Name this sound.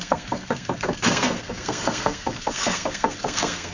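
foam gun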